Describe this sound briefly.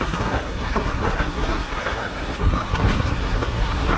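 Enduro mountain bike ridden fast down dirt forest singletrack: tyres on dirt and roots, with the frame and chain rattling over bumps and wind buffeting the camera microphone.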